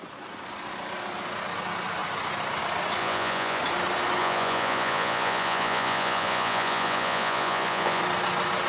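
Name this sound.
tractor engine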